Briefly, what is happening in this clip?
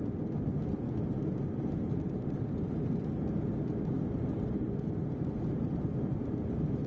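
Cabin noise inside an Airbus A320-232 taxiing: a steady low rumble from its IAE V2500 engines at low taxi power, with no spool-up.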